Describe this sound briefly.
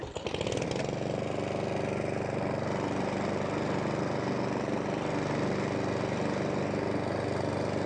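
Hyundai HYM510SPE self-propelled petrol lawn mower running steadily while it drives across the lawn cutting grass.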